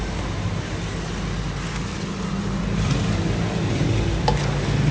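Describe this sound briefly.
Steady low rumble, with a roll of window-tint film and its cardboard box being handled.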